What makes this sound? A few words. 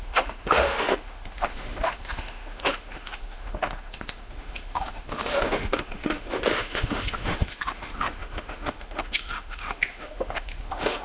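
chewing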